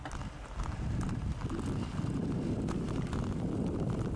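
Low rumble of handling and wind noise on a moving camera's microphone, with light knocks roughly every half second.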